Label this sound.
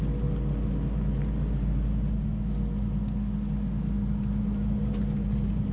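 track loader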